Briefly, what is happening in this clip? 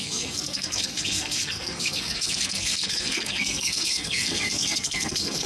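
A flock of caged budgerigars chirping and chattering at once, a dense, unbroken twitter of many overlapping high calls.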